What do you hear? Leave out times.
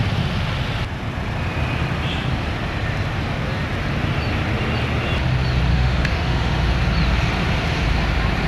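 Large coach's diesel engine running at low speed as the bus maneuvers.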